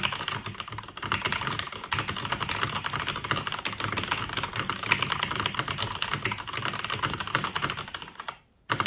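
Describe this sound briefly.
Continuous typing on a 1998 Cherry G80-1800 mechanical keyboard, plateless-mounted, with lubed Cherry MX Black linear switches and PBT keycaps: a dense, even stream of key clacks.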